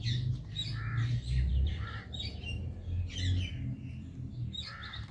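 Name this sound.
parrot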